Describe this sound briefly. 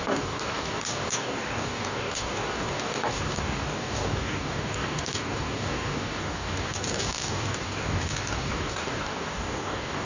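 Wood fire crackling.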